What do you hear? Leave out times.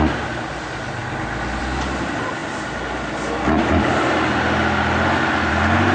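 Off-road trial truck's engine working under load.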